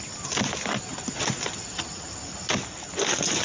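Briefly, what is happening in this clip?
Harvesting chisel chopping at the stalk of an oil palm fruit bunch on a young palm.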